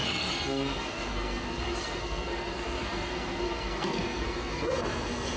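Large metal lathe running with a steady mechanical rumble, a big compressor piston turning in its four-jaw chuck, with a few light clicks about halfway through.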